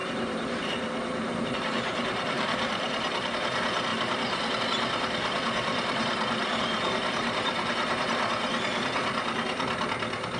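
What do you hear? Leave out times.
Bridgeport milling machine running, its carbide end mill cutting the face of a cast-iron cylinder casting.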